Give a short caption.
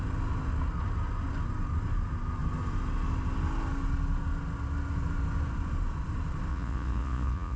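BMW R1150GS Adventure's boxer-twin engine running at road speed on the move, its note drifting up and down a little with the throttle, under a heavy rumble of wind on the microphone.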